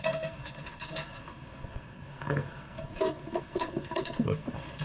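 Light, scattered metallic clicks and taps as an Allen wrench and hands work the screws on the lid of a Helium miner's ribbed metal enclosure, with one sharper click about three seconds in.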